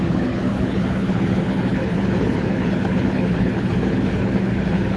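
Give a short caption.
Steady low mechanical hum with a light hiss, unchanging throughout.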